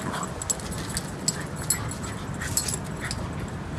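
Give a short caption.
Puppies playing on paving: a few brief whimpers, with many light clicks and jingles from claws and collar tags as they scuffle and trot.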